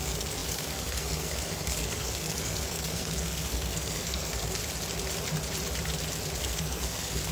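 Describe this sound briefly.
Small waterfall splashing steadily as two thin streams of water fall onto wet rocks.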